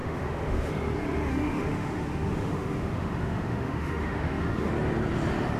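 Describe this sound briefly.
Street traffic: vehicle engines running and passing close by, a steady rumble with engine tones that swell and fade as vehicles go past.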